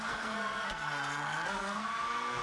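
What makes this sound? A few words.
drift car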